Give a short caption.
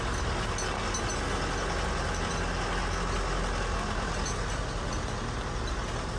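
Car driving slowly on a dirt road: a steady low engine and tyre rumble with a noisy hiss.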